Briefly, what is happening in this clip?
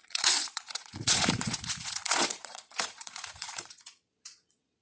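Foil wrapper of an Upper Deck Goodwin Champions trading-card pack being torn open and crinkled by hand.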